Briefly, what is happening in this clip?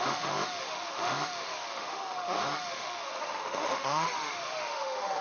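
Vintage Montgomery Ward 2.1 cubic inch two-stroke chainsaw, just pull-started and running free with no bar or chain fitted.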